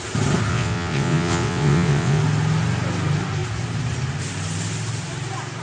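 A motor vehicle engine running, a low hum that starts about half a second in and wavers in pitch.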